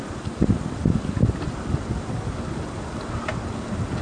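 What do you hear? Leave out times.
Wind buffeting the microphone: a low rumble with irregular gusts.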